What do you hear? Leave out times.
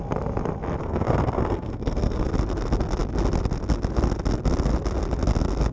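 Road bicycle and its handlebar-mounted camera rattling and shaking as the tyres ride over cobblestones, a dense, continuous jolting noise mixed with wind rush on the microphone.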